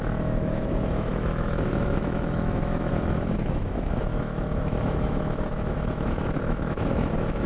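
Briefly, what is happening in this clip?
Honda Rebel 500's parallel-twin engine pulling hard under acceleration up to highway speed. Its note climbs slowly and drops sharply at each of three upshifts, over steady wind and road noise.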